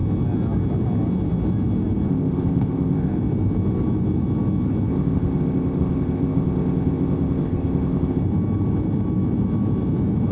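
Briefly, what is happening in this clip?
Cabin noise of a Boeing 737 MAX 8-200 in flight: its CFM LEAP-1B jet engines and the rush of air make a steady drone, with a few steady whining tones on top, heard from a window seat over the wing.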